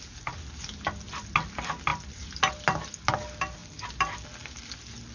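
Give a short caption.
Frying in a granite-coated wok: garlic cloves go into hot oil with scattered sharp clicks and taps.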